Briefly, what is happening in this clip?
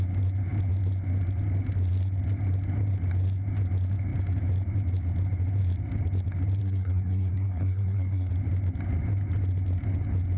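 Steady, loud rumble of a bicycle being ridden on wet pavement, heard through a seat-post-mounted GoPro Hero 2 in its housing.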